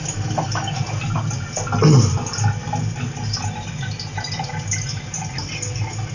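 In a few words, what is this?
cloth wiping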